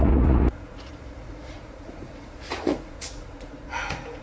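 Car cabin road noise, a steady low rumble, cut off suddenly less than a second in; after it, quiet room tone with a few soft knocks and clicks.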